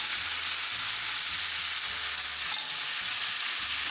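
Fried chicken pieces, bell peppers and onions sizzling steadily in hot oil and sauce in a frying pan while a spatula stirs and turns them.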